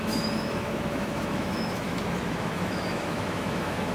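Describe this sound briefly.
Wirtgen cold milling machine at work: its diesel engine running under load while the cutting drum grinds the old asphalt off the street. A loud, steady mechanical din with a held engine tone and a few sharp knocks.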